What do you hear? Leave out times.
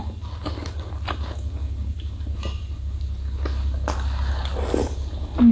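Close mouth sounds of someone eating soft milk-soaked dough pieces (dudh roti): wet chewing and lip smacks with scattered small clicks.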